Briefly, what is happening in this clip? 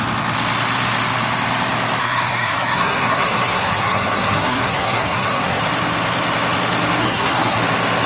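Farm tractor's engine running steadily as the loader tractor handles round hay bales.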